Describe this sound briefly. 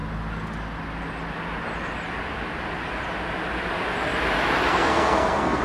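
Road traffic: motor vehicles driving past close by, one after another.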